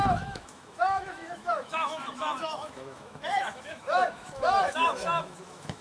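Footballers shouting short calls to each other across the pitch during play, one loud, high call after another every half second to a second.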